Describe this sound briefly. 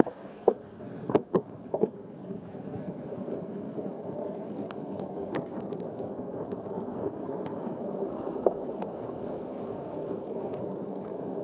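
Bicycle riding through rain on a wet road: a steady hiss of tyres on the wet pavement mixed with rain and wind on the bike-mounted camera.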